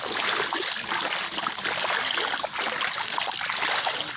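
Footsteps wading through shallow floodwater on a dirt path, with irregular splashing and sloshing.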